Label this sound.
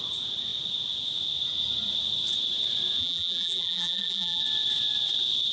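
insects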